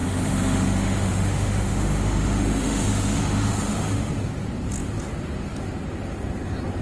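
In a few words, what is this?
engine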